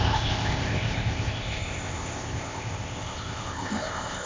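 Diesel cargo truck passing close by, its low engine hum fading away in the first two seconds, then the steadier, quieter noise of road traffic with trucks approaching in the distance.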